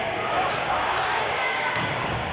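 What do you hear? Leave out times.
Basketball game in a gym: the ball bouncing on the hardwood floor and players and spectators calling out, all echoing in the large hall.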